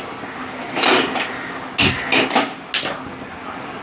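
A few sharp knocks and clinks of household objects: one at the start, one about a second in, then a quick run of four around the middle.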